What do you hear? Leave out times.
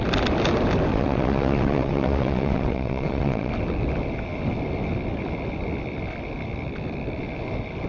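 Wind rushing over the camera microphone together with tyre rumble as a mountain bike coasts fast down a paved road.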